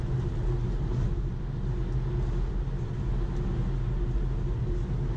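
Steady low road and wind noise inside the cabin of a Tesla Model 3 at highway speed, about 65 mph, in strong gusty wind. The electric car has no engine note, only the rumble of tyres and air.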